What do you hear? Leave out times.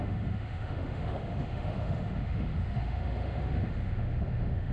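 1929 Ford Model A pickup's four-cylinder engine running steadily under way, with wind noise in the drafty cab.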